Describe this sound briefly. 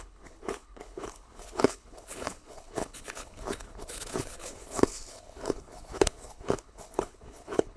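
Close-miked crunching and chewing of mouthfuls of soft, snow-like freezer frost.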